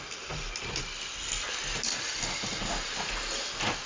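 A marble rolling along a red plastic marble-run track: a steady rolling hiss with scattered light clicks, and one sharp click about two seconds in.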